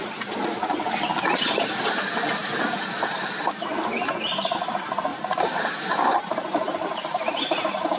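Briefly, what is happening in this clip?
Forest ambience.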